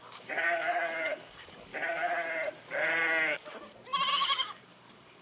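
Recorded sheep bleating: four separate quavering bleats in quick succession, the last one higher-pitched.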